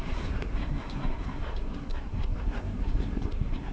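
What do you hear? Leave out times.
Cabin noise inside an intercity bus on the move: a steady low engine drone and road rumble.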